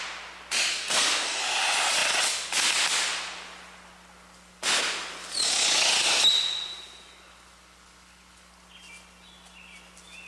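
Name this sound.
firework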